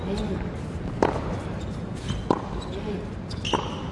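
Tennis rally on an indoor hard court: three racquet strikes on the ball about a second and a quarter apart, with a shoe squeak near the end over steady crowd noise.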